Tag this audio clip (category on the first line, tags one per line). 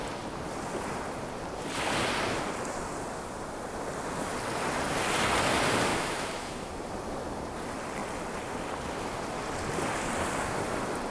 Soundscapes > Nature
ambience
beach
field-recording
northern-sea
sea
water
waves